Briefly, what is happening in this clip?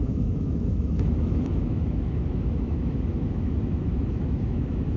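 Airbus A321 cabin noise on the takeoff roll: a loud, steady low rumble of the jet engines and the aircraft running down the runway.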